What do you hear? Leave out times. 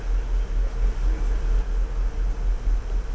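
Wind buffeting the microphone on a ship's open deck: an uneven low rumble under a steady rushing noise, with a faint steady hum.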